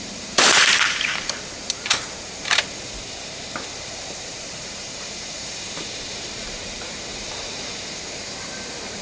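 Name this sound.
rifle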